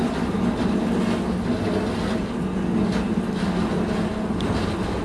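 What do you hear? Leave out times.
Blackpool Railcoach tram running, heard from inside the saloon: a steady rumble of wheels on rail and motor hum, with a few sharp knocks.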